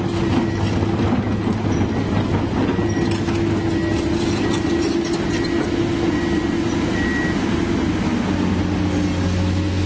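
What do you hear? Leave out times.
Komatsu PC200-8 hydraulic excavator's diesel engine running steadily at close range.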